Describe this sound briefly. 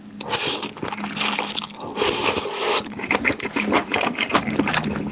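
Close-miked wet eating sounds: slurping and chewing malatang noodles in broth, with many short irregular wet smacks.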